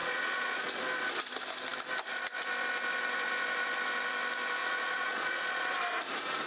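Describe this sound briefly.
Balfor A18 C vertical hydraulic log splitter running off a tractor's PTO, a steady whine of several tones.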